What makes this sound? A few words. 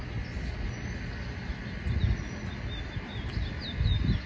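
bird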